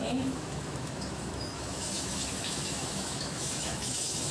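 Watery blended onion and garlic paste cooking in ghee in a wok, a steady wet bubbling sizzle with no stirring, growing a little louder about three and a half seconds in.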